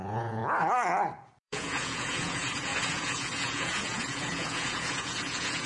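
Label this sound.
dog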